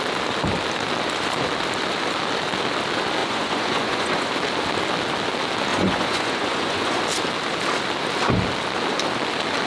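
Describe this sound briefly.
Steady rain falling on a camping tarp and wet gravel.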